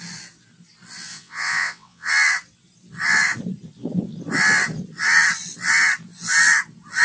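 House crow cawing, about ten short caws one after another, roughly one every two-thirds of a second. The first few are faint and the rest are loud.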